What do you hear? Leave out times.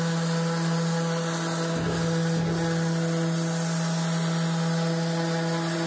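Festool ETS random orbital sander running steadily with its pad against a curved wall, giving a constant-pitch motor hum over a hiss of abrasive on the surface.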